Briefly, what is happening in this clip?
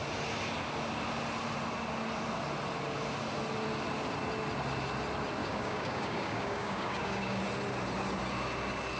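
Boeing 737-700's twin CFM56-7B turbofans running at low taxi thrust, a steady jet whine with a high fan tone over a low rumble as the airliner taxis past and turns.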